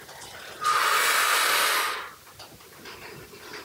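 A woman's single long breath out, starting about a second in and lasting about a second and a half.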